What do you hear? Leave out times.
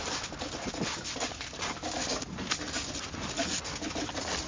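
Hand trigger spray bottle spritzing race tire cleaner onto a drag radial tire in a run of short sprays.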